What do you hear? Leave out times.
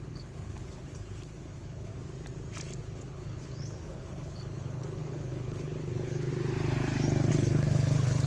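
A motor vehicle passes on the road.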